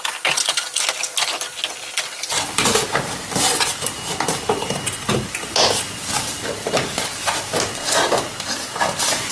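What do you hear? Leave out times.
Black plastic lower airbox housing of a Ford Focus clicking and knocking against the engine-bay parts as it is worked back into place.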